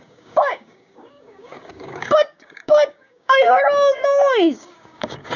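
A child's voice making wordless vocal noises: a short cry about half a second in, a couple of brief calls, then a long held call from about three seconds in that slides down in pitch at its end.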